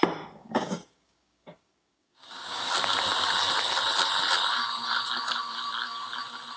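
An electric hand mixer starts running about two and a half seconds in, beating eggs in a bowl. It is a faint, steady motor sound that drops lower after a couple of seconds. Before it comes a couple of short knocks.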